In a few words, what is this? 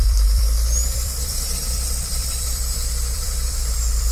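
motor grader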